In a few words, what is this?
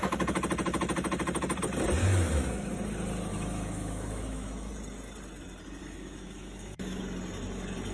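jet ski engine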